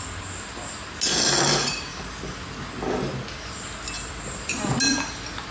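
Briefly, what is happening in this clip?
Spoons and dishes clinking at a meal table: a handful of sharp clinks of metal spoons on china plates and a glass.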